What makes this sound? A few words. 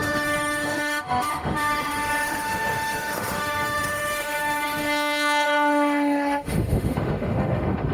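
air horn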